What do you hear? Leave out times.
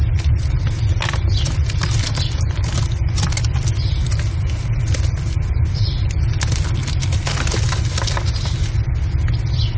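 Steady low rumble on the nest box microphone, with scattered scratches and taps as American kestrel nestlings scramble over the gravel floor and jostle one another with their wings.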